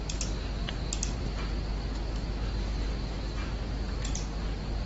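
Computer mouse clicking: three quick double-clicks, two within the first second and a half and a third near the end, over a faint steady high whine.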